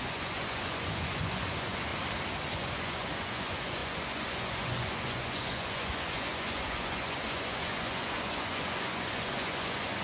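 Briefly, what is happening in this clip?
Steady heavy rain falling on a corrugated roof and the surroundings, an even, dense hiss.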